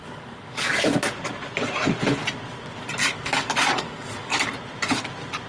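Hands handling a cardboard product box, its flap and lid brushing and tapping: a string of short scrapes and light knocks that starts about half a second in.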